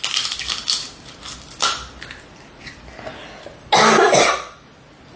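Mouth sounds of eating seafood: quick wet smacking and sucking clicks for about a second, a single sharp click a little later, then about four seconds in one loud, short cough into the hand.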